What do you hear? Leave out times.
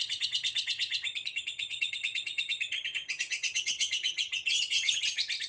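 Lovebird giving a long, rapid, high-pitched chattering trill (the 'ngekek panjang' call). It runs almost without a break.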